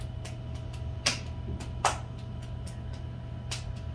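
Electric potter's wheel running with a steady low hum while a wet clay cylinder is thrown by hand, with scattered sharp clicks from the wet work, two of them louder, about a third and halfway through.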